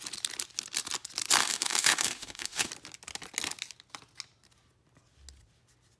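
Plastic wrapper of a 2021 Playoff football card pack being torn open and crinkled, a dense crackle for about four seconds. It then dies down to a few faint handling rustles as the cards are taken out.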